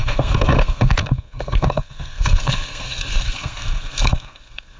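A hard plastic fold-open tackle box tumbling down a steep rocky bank after its handle broke off. It clatters and knocks against stones in an irregular run of impacts, with a last loud knock about four seconds in.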